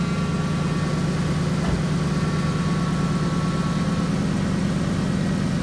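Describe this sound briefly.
2005 Ford F-150's 5.4-litre V8 idling steadily with its new power steering pump fitted and the system bled of air.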